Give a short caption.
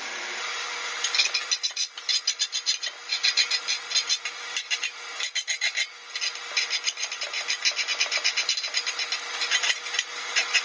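A wire brush scrubbed in rapid back-and-forth strokes over a forged steel toasting fork, knocking off forge scale, in several runs with short pauses.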